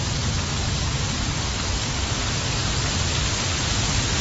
Tempelhofer Park, Berlin - wind in a hazelnut bush
the sound of wind in leaves becomes harsh in autumn
(Sony PCM D50, DPA4060)